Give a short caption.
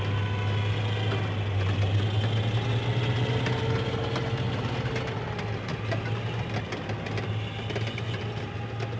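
Assault Amphibious Vehicles (AAV7) driving past on their tracks: a deep, steady diesel engine drone with track noise, swelling and shifting in pitch as the vehicles go by.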